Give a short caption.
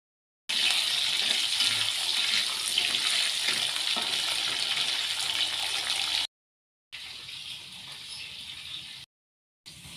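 Sliced jengkol (dogfruit) tipped into hot oil in a wok and frying with a loud, steady sizzle. After a few short cuts only a much softer hiss remains.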